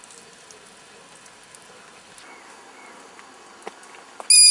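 Owl chick screaming: one loud, high, squealing call that slides slightly down in pitch, starting just before the end. Before it there are only a few seconds of faint background with a couple of soft ticks.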